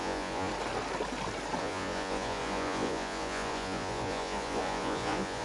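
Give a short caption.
Water swirling in a whirlpool: a steady rush of flowing water with trickling, unbroken throughout.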